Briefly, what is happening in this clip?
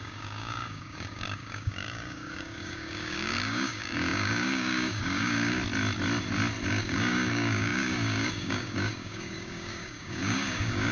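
Race quad's engine heard from on board.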